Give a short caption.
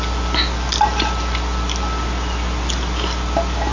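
Soft eating sounds: faint, scattered clicks of a wooden fork and spoon against a plate as salad is gathered up.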